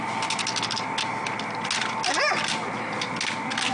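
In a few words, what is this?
dog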